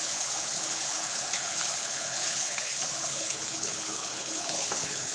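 Minced meat frying faintly in a wok, sizzling steadily, while a wooden spatula stirs it with now and then a light click against the pan.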